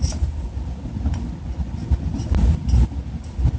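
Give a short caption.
Utility-knife blade scraping and cutting along the edge of a PS3 chip's integrated heat spreader, working through the sealant that holds the lid on.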